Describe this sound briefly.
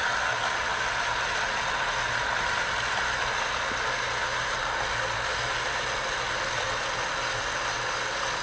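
AquaPro 1/2 HP shallow-well jet pump running steadily under load, building pressure in its tank toward the new pressure switch's 60 psi cut-out.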